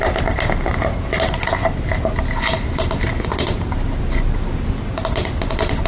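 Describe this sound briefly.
Fingertips and nails tapping and scratching on a hard plastic Dasani water bottle, making quick, irregular light clicks and crinkles close to the microphone.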